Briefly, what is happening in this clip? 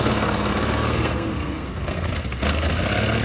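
A 1956 Chevrolet truck's 235 straight-six engine running on the road.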